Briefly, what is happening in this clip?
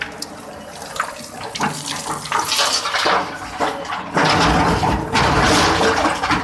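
Excavator running, its engine and hydraulics giving a continuous rushing noise that swells and fades.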